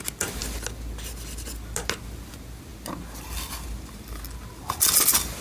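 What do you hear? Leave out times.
An eyeshadow palette and a small plastic tool are handled and tapped, with scattered sharp clicks. Eyeshadow powder is scraped from the pans with scratching sounds.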